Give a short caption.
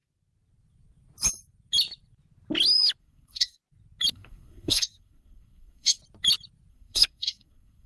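Buff-banded rail (sintaran sawah / weris) calls played as a bird-lure recording.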